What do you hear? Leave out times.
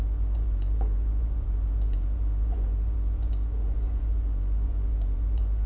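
Computer mouse button clicking, about fifteen sharp clicks at irregular intervals, often in quick pairs, as sliders are worked on screen. A steady low electrical hum runs underneath.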